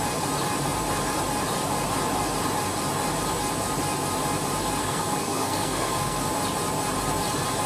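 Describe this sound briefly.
CO2 laser engraving machine running as it engraves glass: a steady, even mechanical noise with a faint high whine that does not change.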